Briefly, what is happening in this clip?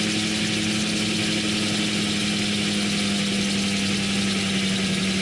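MTO Sport autogyro's engine and pusher propeller droning steadily in flight, heard from the open cockpit with airflow rushing past.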